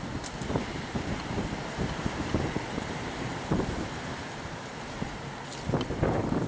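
Wind buffeting the microphone in uneven gusts: a low rumble that swells and fades, strongest about two and a half, three and a half and five and a half to six and a half seconds in.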